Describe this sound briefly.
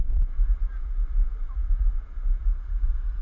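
Fast river water rushing over a shallow rapid, under a low, uneven rumble of buffeting on the microphone.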